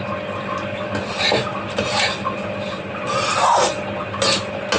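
Metal spatula scraping and stirring dry roasted gram flour and powdered sugar around a metal kadhai: a handful of separate rasping scrapes against the pan, the loudest and longest a little before four seconds in.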